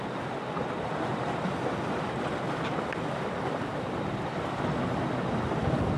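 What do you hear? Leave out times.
Steady rushing noise of wind and surf at the seashore.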